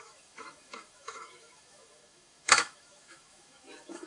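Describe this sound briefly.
Small kitchen knife chopping ginger root on a plastic cutting board: scattered light taps and knocks of the blade on the board.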